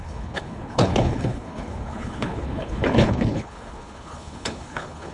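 Hollow knocks and clunks of a plastic car roof box being handled and fitted onto the roof bars, two heavier knocks about a second in and about three seconds in, then a few lighter clicks near the end.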